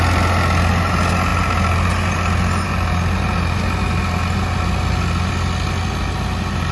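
Tractor diesel engine running steadily under load with a constant low drone, easing slightly toward the end.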